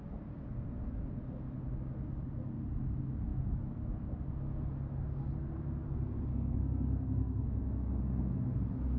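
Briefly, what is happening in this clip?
Road traffic crossing a concrete road bridge.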